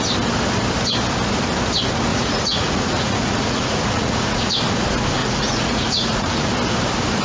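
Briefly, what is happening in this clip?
Eurasian tree sparrow chirping.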